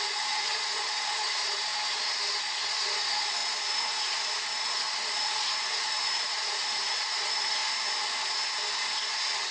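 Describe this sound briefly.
Electric hand mixer running steadily at an even speed, its beaters whipping cake batter in a plastic jug.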